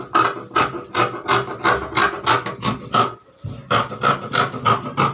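Scissors cutting through fabric in quick repeated snips, about three or four a second, with a brief pause a little before three and a half seconds in.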